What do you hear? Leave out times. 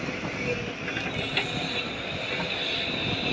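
Heavy diesel engines of a hydraulic excavator and a loaded tipper truck running steadily as the truck pulls away, with a faint whine that comes and goes.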